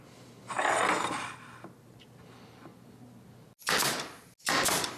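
A nail gun firing three times near the end, sharp loud shots as brads tack the MDF face onto the jig's brackets, the last two close together. A short rustle about a second in.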